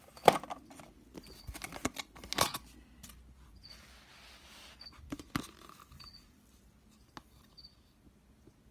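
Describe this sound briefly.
Light clicks and knocks of clear plastic cups and lids being handled.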